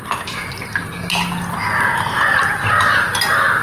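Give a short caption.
Water with green chillies being stirred by hand in a glass bowl: faint swishing with a few light clicks.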